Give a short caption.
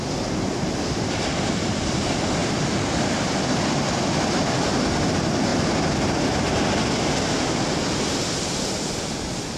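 Ocean surf washing up a sandy beach.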